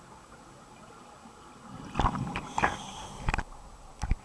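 Underwater scuba breathing: after a quiet couple of seconds, exhaled bubbles burble past the microphone in several short bursts from about halfway in.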